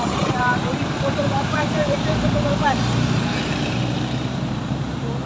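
A motor vehicle engine idling close by with a steady low hum that grows stronger about three seconds in, over general roadside traffic noise, with voices in the background during the first half.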